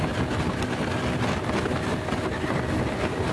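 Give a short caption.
Honda Pop 100's small single-cylinder four-stroke engine running steadily at cruising speed, with wind rushing over the rider-mounted microphone.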